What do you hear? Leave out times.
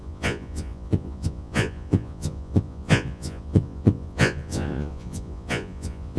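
Beatboxing.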